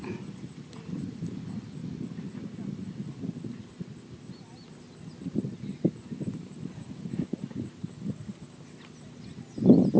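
Horse cantering on an arena's sand footing: soft, faint hoofbeats over low outdoor background noise, a little louder for a few seconds past the middle.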